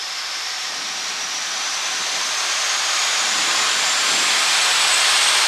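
Lilium Phoenix 2 demonstrator's electric ducted fans spooling up for takeoff: a rushing hiss with a thin high whine that rises in pitch, growing steadily louder.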